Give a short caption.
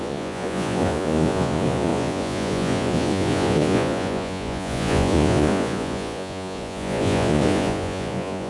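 Ocean surf.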